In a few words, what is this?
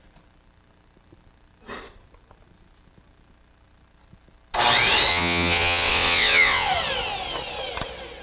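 miter saw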